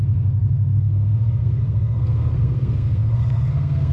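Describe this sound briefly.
Rock buggy's engine running loud under load as it crawls up a steep dirt and rock climb, its pitch rising and falling as the throttle is worked.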